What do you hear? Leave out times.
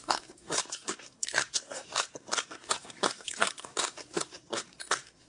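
Close-miked chewing and wet mouth sounds of a person eating, a dense, irregular run of sharp clicks and smacks.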